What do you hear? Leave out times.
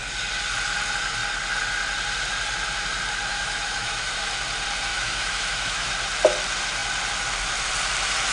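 Seasoned pork fillet pieces sizzling in hot olive oil in a frying pan. The sizzle grows louder in steps as more pieces are laid in, with a few sharp clicks along the way.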